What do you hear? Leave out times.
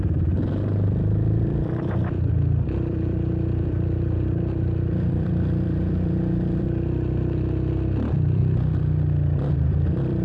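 Yamaha Raptor 700R sport quad's single-cylinder four-stroke engine running steadily while riding.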